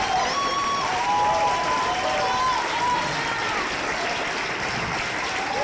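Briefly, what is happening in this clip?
Audience applauding, steady and sustained, with voices calling out over it.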